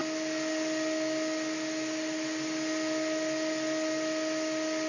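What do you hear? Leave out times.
Router in a router table running at full speed with a steady high whine.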